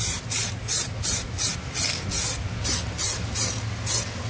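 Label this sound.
spray can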